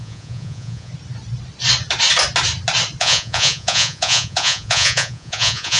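Knife blade drawn over and over along a gritted handheld sharpener, rasping strokes at about three a second that begin about two seconds in.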